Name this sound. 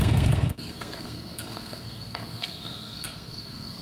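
motorcycle engine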